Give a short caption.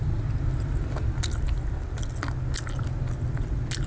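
Close-up chewing and biting on fried chicken, with scattered small crunches and mouth clicks, over a steady low rumble.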